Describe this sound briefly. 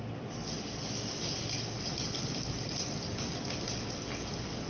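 Food frying in hot oil in a small steel pot.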